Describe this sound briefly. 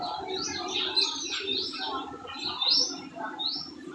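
Small birds chirping.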